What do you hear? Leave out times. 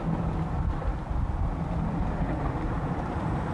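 Road-racing bicycles of a peloton going by on brick pavers, a rush of tyres and freewheels, with a low rumble of wind on the microphone.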